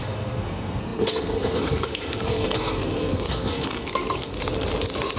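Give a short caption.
Egg frying in deep hot oil in a steel wok, a steady sizzle throughout, with a steel cup and a ladle clinking and scraping against the wok.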